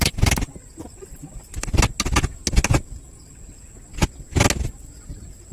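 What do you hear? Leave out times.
Irregular knocks, clicks and rustling clatter of wooden sticks being handled close by during work on a simple stick-framed hut, with a few longer, louder rustling bursts among short sharp knocks.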